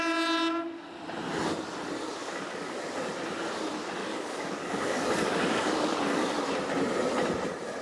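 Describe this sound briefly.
Electric trains.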